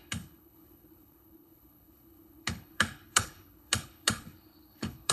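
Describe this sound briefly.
Hammer tapping on a roof-mounted bike rack's fitting in sharp blows.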